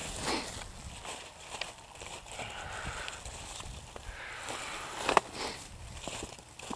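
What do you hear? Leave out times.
Litter being gathered by hand into a plastic sack: rustling and crinkling plastic and crackling dry grass, with irregular clicks and shuffling steps.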